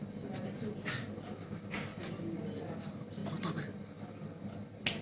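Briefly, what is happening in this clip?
A man talking.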